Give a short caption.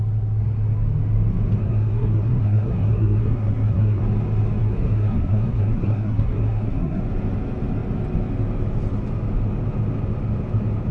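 Combine harvester running from inside the cab.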